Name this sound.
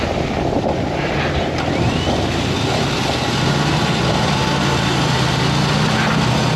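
vehicle engine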